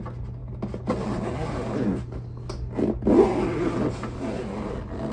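Zipper of a soft-shelled diamond-painting storage case being pulled open in two long strokes, about half a second in and again near the middle, with the rubbing of the case as it is handled.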